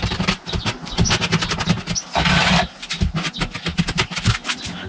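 Hand work on a foam-board strip at a bench, sped up: rapid, irregular clicks, taps and scrapes of tools and hands on the board, with a louder scraping rush about two seconds in.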